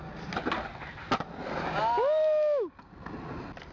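Skateboard wheels rolling on concrete, with sharp board clacks at about half a second and a little over a second in. Then a long, high shout rises, holds and falls off, the loudest sound, cutting off just before three seconds.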